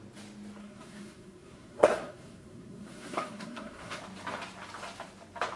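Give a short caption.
Scattered clicks and knocks from the washing machine's control module casing as it is handled and opened by hand.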